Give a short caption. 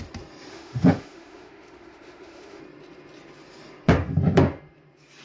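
Hands rubbing salt and ground pepper into the scored rind of a pork roast in a metal roasting tray: a soft, steady rubbing.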